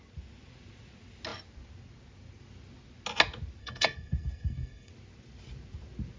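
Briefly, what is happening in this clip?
Steel hex nuts and washers clinking and rattling on a threaded steel rod as they are threaded on by hand, with fast runs of ticking as the nuts spin along the threads.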